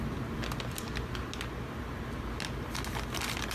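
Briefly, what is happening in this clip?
Thin clear plastic bag crinkling as hands handle it, faint irregular crackles.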